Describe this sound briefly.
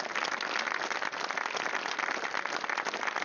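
Theatre audience applauding at the curtain call. Many hands clap at once, breaking out suddenly and going on evenly.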